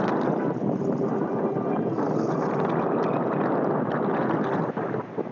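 Steady rush of wind on the microphone mixed with breaking surf on the beach.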